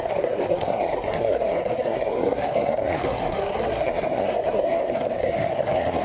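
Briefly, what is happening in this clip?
Motorcycle engine running at road speed with a steady rush of wind noise.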